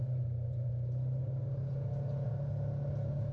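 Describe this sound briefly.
Side-by-side UTV engine running as it drives along a dirt trail, heard from on board; the pitch shifts a little up and down with the throttle.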